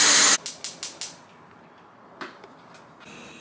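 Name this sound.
running water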